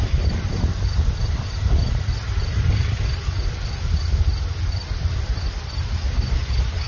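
Insects in the grass: a steady high buzz with regular chirping, over a low, uneven rumble.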